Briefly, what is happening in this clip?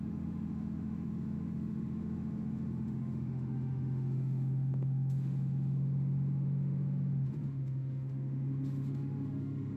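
Cummins ISL inline-six diesel engine of a 2009 Nova Bus LFS running steadily under way, heard from inside the bus. The engine note grows a little louder.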